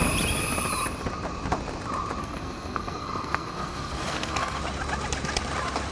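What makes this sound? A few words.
birds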